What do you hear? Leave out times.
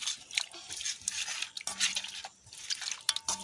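A hand squeezing and rubbing raw meat chunks in water in a metal wok: faint, intermittent wet squelching and sloshing, with a couple of light knocks.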